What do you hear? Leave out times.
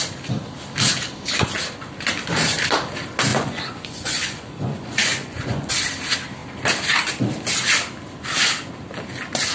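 Footsteps of sandals on a hard floor.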